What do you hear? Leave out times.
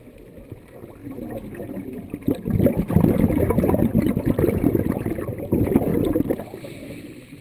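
Scuba diver's exhaled bubbles gurgling past an underwater camera housing in three long bursts.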